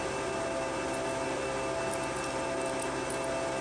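Steady electrical hum of several thin, unchanging tones, with a few faint light ticks of small parts being handled as the DVD loader mechanism is worked on.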